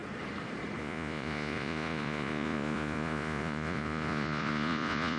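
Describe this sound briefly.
Kenworth semi trucks' diesel engines running as the trucks drive off, a steady drone with a low wavering tone.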